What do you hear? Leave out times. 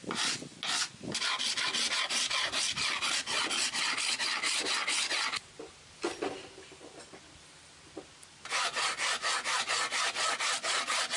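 Bamboo bow limbs being rasped, filed and sanded: quick, repeated back-and-forth scraping strokes. They come in three runs.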